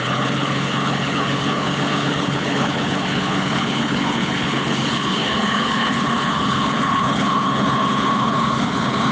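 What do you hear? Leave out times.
NASCAR Xfinity race car's V8 engine pulling hard on a chassis dyno.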